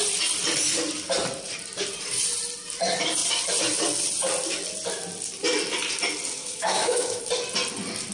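Spiced eggplant halves sizzling in oil on a hot flat tawa griddle, with a steady hiss. Several sharp knocks and clinks come as the pieces are turned and a steel spoon works over the griddle.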